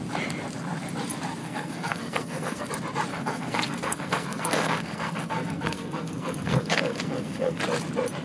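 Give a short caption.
Dogs panting hard close by, with footsteps on a gravel path.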